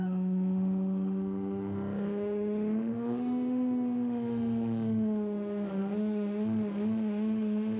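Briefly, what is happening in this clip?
Dodge Ram pickup's diesel engine running hard under load as it drags a pulling sled.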